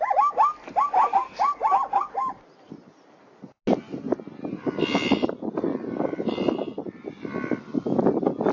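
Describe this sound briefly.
Zebras barking: runs of short, quickly repeated yelping calls.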